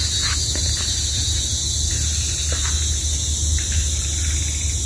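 Steady high-pitched drone of a tropical rainforest insect chorus, with a few faint rustles scattered through it.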